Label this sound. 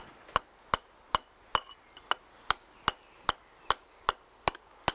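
mallet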